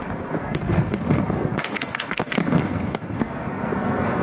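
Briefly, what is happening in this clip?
Professional fireworks display.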